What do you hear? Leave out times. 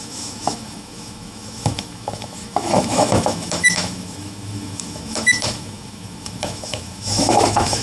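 Button clicks and handling noise from a small action camera as its menu is stepped through.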